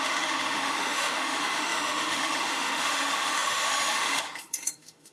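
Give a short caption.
Pedestal drill press running steadily, its motor giving an even hum with a high whine, as the bit drills through a steel latch plate.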